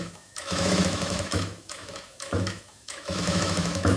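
Jack F4 single-needle lockstitch industrial sewing machine stitching in about four short runs, each under a second, stopping in between. This is slow stop-start control practice, with the needle brought down at each chalk mark on the cloth.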